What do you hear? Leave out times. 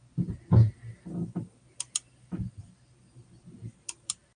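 Sharp clicks in three quick pairs, with soft low knocks and bumps between them.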